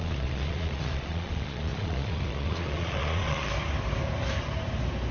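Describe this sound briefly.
Steady low rumble of outdoor background noise.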